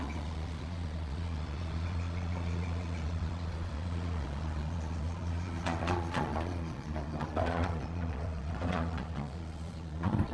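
Komatsu PC210 excavator's diesel engine running steadily under load, with several short bursts of scraping and clanking as the bucket digs and drags through soil.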